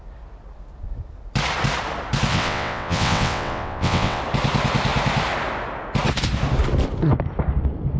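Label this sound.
machine gun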